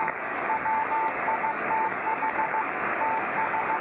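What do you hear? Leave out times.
Morse code from the VO-52 amateur radio satellite's Dutch transponder beacon on 145.860 MHz, heard through a Yaesu FT-817 in CW mode. It is a single keyed tone of dots and dashes over steady, narrow-band receiver hiss.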